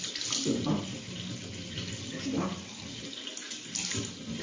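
Tap water running into a bathroom sink, with irregular splashes as a wet hand scoops up water to wet the hair.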